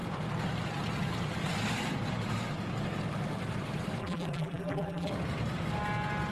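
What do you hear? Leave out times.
Demolition-derby pickup truck engines running together in a steady low rumble, one truck moving about the arena.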